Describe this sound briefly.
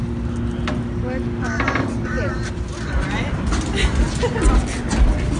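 Voices of people talking in the background over a steady low rumble, with a few short snatches of talk scattered through.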